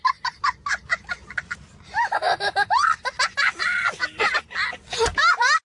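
A young child laughing hard in a high-pitched cackle: quick short bursts at first, then longer rising and falling squeals, stopping suddenly near the end.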